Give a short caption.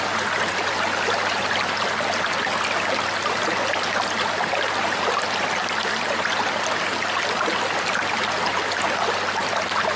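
Shallow river flowing over rocks: a steady rush of water with many small splashes and trickles throughout.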